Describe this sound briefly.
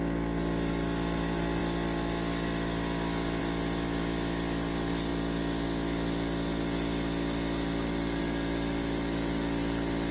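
Small electric air compressor, its pump mounted on a horizontal tank, running steadily at one even pitch with a hiss over it.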